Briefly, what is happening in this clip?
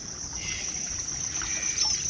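Wind rumbling on the microphone under a steady high-pitched drone, with scattered short chirps throughout.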